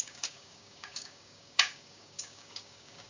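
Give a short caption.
Scattered metal clicks and clunks of hand work at a stopped lathe: the tool turret being moved and the machined crankcase casting being taken out of the chuck.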